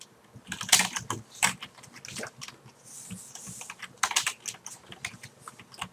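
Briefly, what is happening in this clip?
Typing on a computer keyboard: irregular clusters of quiet keystrokes with short pauses between them.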